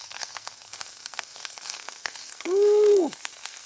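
Rice popping and sizzling on a hot Camp Chef flat-top griddle: a steady crackle of many small pops over a hiss, the sign that the griddle is still too hot even though it is turned down to low. About three seconds in, a short, loud pitched squeal rises and falls for about half a second.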